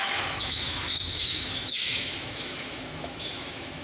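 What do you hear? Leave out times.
Scattered metallic clicks and knocks of breaker-panel hardware and tools being handled.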